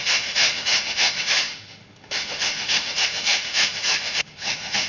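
Fresh amla (Indian gooseberry) being grated on a round stainless-steel hand grater: quick rasping strokes, about four a second, with a brief pause about two seconds in.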